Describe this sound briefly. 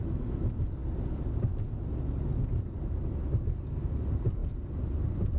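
Car driving at motorway speed, heard from inside: a steady low road rumble with wind noise.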